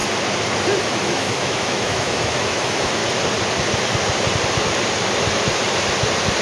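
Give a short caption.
Waterfall: a steady rush of falling water.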